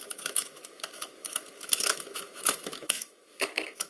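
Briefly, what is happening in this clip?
Irregular small clicks and taps of plastic and metal camera parts (levers, springs, little metal rods) being handled and pried loose during the teardown of a Polaroid Vision SLR camera.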